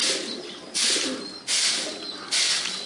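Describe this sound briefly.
A flock of domestic pigeons cooing continuously while feeding.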